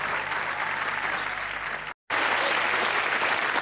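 Audience applauding. The sound cuts off abruptly a little over two seconds in, and after a brief moment of silence a similar dense clapping noise starts again.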